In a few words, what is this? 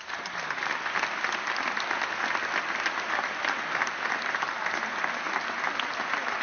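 audience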